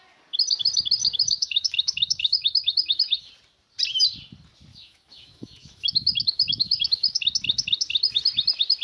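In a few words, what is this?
goldfinch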